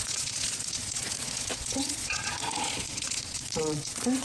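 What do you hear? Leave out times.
Breaded sausage-and-cheese cutlets sizzling and crackling in a frying pan.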